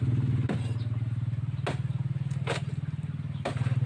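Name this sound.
knife chopping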